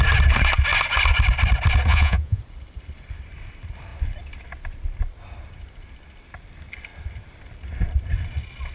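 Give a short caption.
Cyma AK-47 airsoft electric gun firing on full auto in several bursts.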